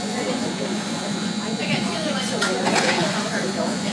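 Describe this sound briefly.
Indistinct voices talking in the background over a steady high-pitched buzz.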